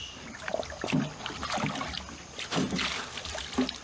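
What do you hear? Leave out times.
Irregular wet clicks and smacks of someone chewing and pulling apart grilled chicken by hand, over a stream trickling steadily.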